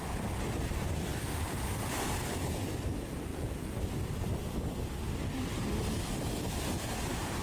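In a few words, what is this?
ocean waves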